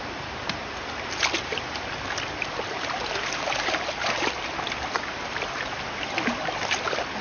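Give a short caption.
Stream water trickling.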